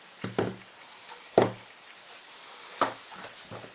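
About five light knocks of pliers and a cord with a metal crimp end being handled and put down on a tabletop, the loudest a little under two seconds in.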